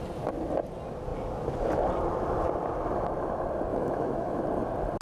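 A steady low rushing noise, like wind on the microphone, with a couple of sharp clicks about half a second in. Near the end it cuts to skateboard wheels rolling and clacking on concrete.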